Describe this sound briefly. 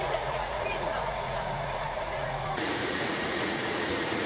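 Steady rumble and rush of a moving passenger train heard from inside the carriage, with a low hum in places.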